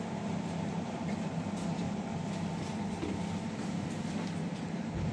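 Steady low hum of refrigerated display cabinets running, with a faint click about two and a half seconds in.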